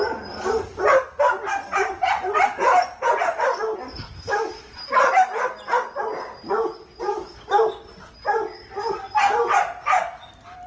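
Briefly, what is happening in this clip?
Many shelter dogs barking without let-up.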